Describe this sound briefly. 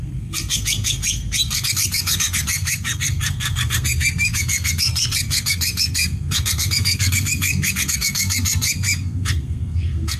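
Ashy drongo singing vigorously: a fast, unbroken stream of short, high chattering notes, with a few brief pauses.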